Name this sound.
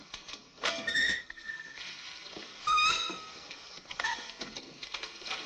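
water spray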